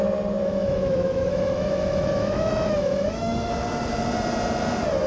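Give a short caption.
FPV racing quadcopter's brushless motors (MCB Primo 2207, 2450 kV) spinning 6-inch tri-blade props: a steady high whine whose pitch dips and climbs several times as the throttle changes.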